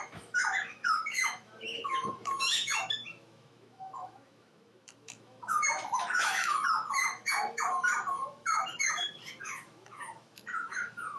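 Birds squawking and chirping in rapid, overlapping calls. The calls break off for about two seconds near a third of the way in, then start up again.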